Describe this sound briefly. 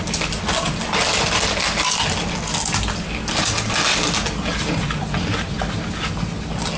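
Crunching and chewing of potato chips, heard as irregular clicks and crackles, over a faint steady hum.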